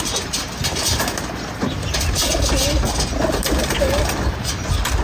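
Young racing pigeons cooing at the loft: a few soft, wavering coos in the middle, over a low rumble and scattered light clicks.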